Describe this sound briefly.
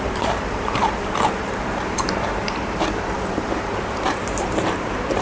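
A person chewing raw garlic close to the mouth: irregular crisp crunches and small clicks as the clove is bitten and chewed.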